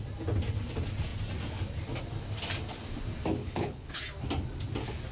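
Doppelmayr ten-seat detachable gondola cabin travelling up the haul rope: a steady low rumble, with a handful of sharp clicks and knocks from the cabin around the middle.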